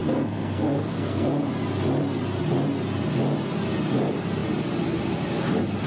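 Large truck engine running with repeated revs, its note swelling about once a second.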